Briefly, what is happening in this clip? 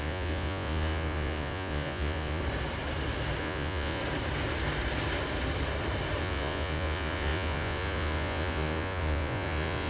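Inland cargo barge's diesel engine, a steady low drone as the barge passes close by.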